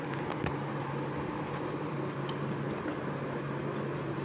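A few sharp light clicks within the first second, the loudest about two-thirds of a second in, as parts of an opened laptop are handled around the hard-drive bay. They sit over a steady low hum and hiss.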